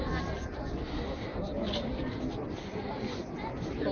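Low rumble of army trucks' engines driving past in a parade column, strongest in the first two seconds or so, under indistinct chatter from the crowd along the street.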